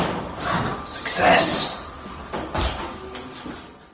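The echo of a heavy thump dying away in a garage as a snowmobile comes back down onto its skis, followed by a few faint clunks and shuffles.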